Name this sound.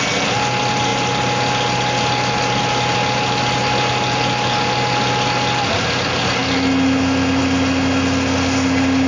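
CNC mill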